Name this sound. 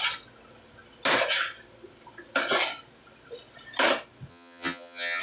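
pot stirring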